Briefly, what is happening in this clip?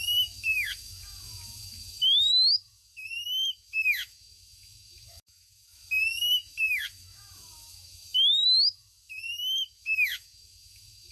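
Female oriental magpie-robin (kacer) calling to a male.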